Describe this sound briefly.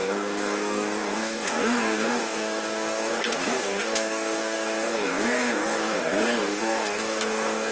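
Tractor engine running steadily, its pitch briefly sagging and recovering several times, with a few light metallic clicks.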